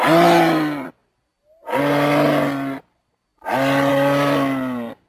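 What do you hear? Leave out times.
Cow moose calling.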